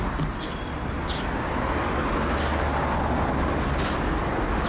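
Steady outdoor rumble and hiss, growing a little louder about two seconds in, with a few faint high ticks.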